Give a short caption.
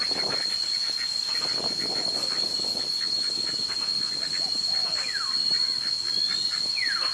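A steady high-pitched insect drone over a hiss of wetland ambience, with a few short falling whistled bird calls now and then.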